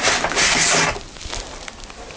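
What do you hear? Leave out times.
Hands opening a motherboard's cardboard retail box: rustling, scraping and crinkling of cardboard and packaging, broken by a few sharp clicks and taps.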